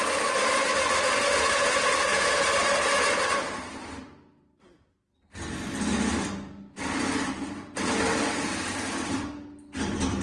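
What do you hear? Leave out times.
Electric drill turning a 2 1/8-inch hole saw through the top of a metal fuel tank.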